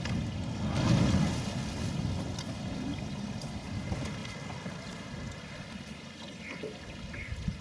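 Low, steady rumble of a boat moving along a river, with water and wind noise. The rumble swells louder about a second in, and a few short high chirps come near the end.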